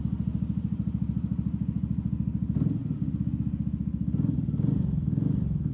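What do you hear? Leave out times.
Yamaha NVX scooter's single-cylinder engine idling through an R9 racing slip-on exhaust, a very open, free-flowing pipe, as a fast, even low pulsing.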